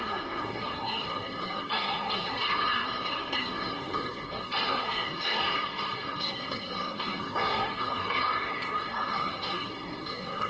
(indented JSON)
{
  "title": "Sevilla, Provinz Sevilla, Spanien - Sevilla - street marathon",
  "date": "2016-10-10 09:30:00",
  "description": "On the Calle Parlamento de Andalucia. The sound of the bells of the Macarena Church and hundrets of feets running at a city marathon.\ninternational city sounds - topographic field recordings and social ambiences",
  "latitude": "37.40",
  "longitude": "-5.99",
  "altitude": "9",
  "timezone": "Europe/Madrid"
}